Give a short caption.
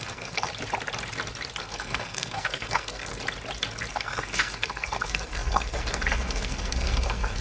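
Water running and trickling through grey PVC drain pipes.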